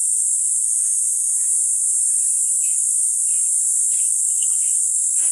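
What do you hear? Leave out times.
Steady, high-pitched chorus of insects, the continuous outdoor drone of crickets or cicadas, with faint scattered clicks and rustles beneath it.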